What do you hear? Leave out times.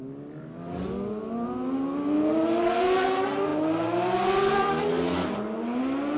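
Sport motorcycles passing one after another through a canyon corner, each engine revving up in rising pitch with short drops at the upshifts. Several bikes go by in turn.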